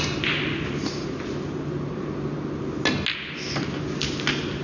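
Snooker balls clicking: a sharp cue-tip strike on the cue ball a little over halfway through, followed a fraction of a second later by the click of the cue ball hitting an object ball, then a few more ball knocks near the end. A steady low hum lies underneath.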